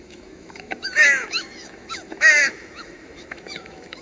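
Dogs giving two short, high-pitched cries about a second apart, over faint ambient outdoor sound.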